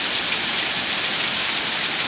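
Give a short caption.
Heavy rain pouring steadily onto sodden ground and puddles, an even, unbroken hiss.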